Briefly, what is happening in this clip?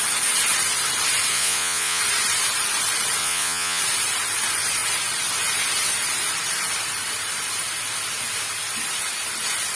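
Chopped potato sticks sizzling in hot oil in a frying pan: a steady frying hiss that eases off gradually as they cook.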